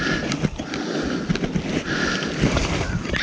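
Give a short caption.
Handling noise as a rainbow trout is held in a landing net on rock and unhooked by hand: irregular scrapes, crackles and knocks.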